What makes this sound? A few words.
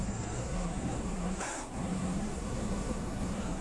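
bus engine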